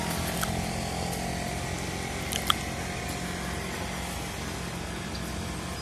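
Steady low hum of an idling vehicle engine, with one short sharp click a little under two and a half seconds in.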